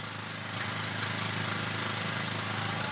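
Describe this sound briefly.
Small boat's motor running steadily with a low, even drone.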